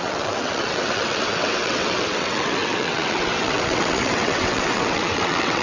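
Water pouring through the spillway of a small concrete dam, a steady rushing that cuts off suddenly near the end.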